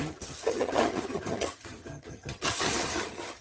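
Cardboard and packing material rubbing and scraping as a heavy statue base is worked out of its shipping box, in irregular rustling strokes with a louder, harsher scrape about two and a half seconds in.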